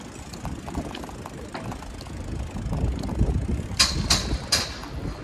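Bicycle riding along a paved path: a low, uneven rumble of tyres and wind. In the last two seconds come about six sharp, irregular mechanical clicks.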